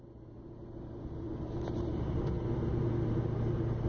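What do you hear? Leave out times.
In-cab drone of a 2005 Chevrolet Silverado's 6.6-litre LLY Duramax V8 turbo-diesel cruising under way, mixed with road noise.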